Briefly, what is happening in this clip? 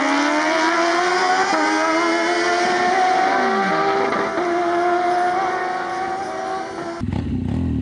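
Two drag-racing motorcycles launch side by side and accelerate hard down the strip, their engines rising in pitch through several gear changes and fading away. After a sudden cut, a BMW R nineT's engine is heard from on the bike as it accelerates through the gears, with wind noise over it.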